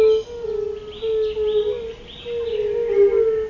CHKO Dunajské luhy - Bombina bombina
Enchanting calls of Bombina bombina at dusk. Thanks to Námer family and Andrej Chudý.
Recorded with Sony PCM-D100